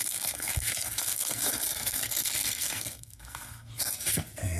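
Plastic shrink wrap crinkling and tearing as it is pulled off a cardboard box, dense crackling for the first two seconds or so, then a few scattered crackles.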